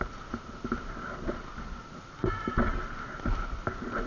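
Footballs being kicked and bouncing on a concrete court: irregular thuds, several a second, the loudest about two and a half seconds in, over a faint steady high tone.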